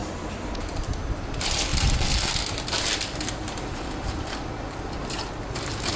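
Plastic pasta packet crinkling and rustling in irregular bursts as dried fettuccine is tipped into a steel pot of water, starting a second or two in after a steady hiss.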